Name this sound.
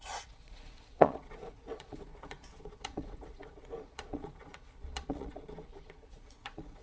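potentiometer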